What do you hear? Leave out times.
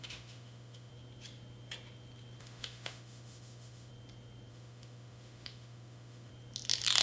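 Hands handling cardstock and double-sided mounting tape: light rustles and taps.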